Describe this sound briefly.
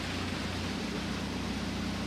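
A small cruiser's engine running steadily under way: an even low hum with a constant hiss of wind and water over it.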